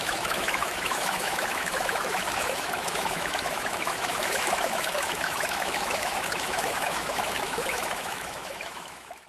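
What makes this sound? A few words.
running water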